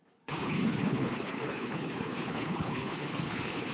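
A steady rushing noise with no tones in it, starting abruptly about half a second in and cutting off abruptly at the end.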